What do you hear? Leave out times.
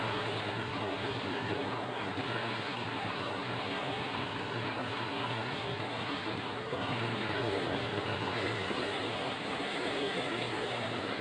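Bakery machinery running: a loud, steady mechanical drone with a low hum underneath.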